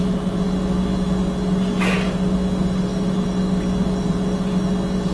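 Consul Biplex 300 refrigerator running with a steady hum, its compressor working again after the faulty control-board relay was replaced. A brief rustle comes about two seconds in.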